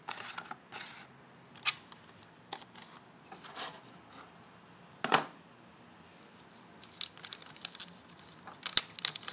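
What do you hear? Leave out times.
Hands opening a retail cardboard box.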